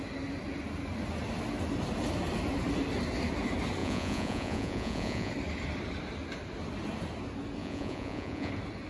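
Freight train of autorack cars rolling past close by: a loud, steady rumble of steel wheels on the rails, with a faint hum that comes and goes.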